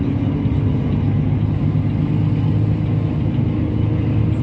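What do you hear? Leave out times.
Bus engine and road noise heard from inside the passenger cabin while driving: a steady low rumble.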